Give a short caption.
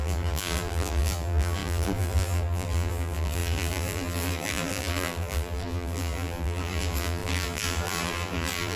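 Rustling and crinkling of clothing and packaging being handled in an open cardboard box, with scattered sharp crackles over a low steady hum.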